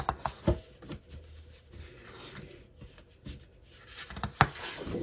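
Sheets of 12-by-12 patterned scrapbook paper being handled on a desk: a few soft taps and slides in the first second, then a louder rustle near the end as a sheet is lifted and flipped aside.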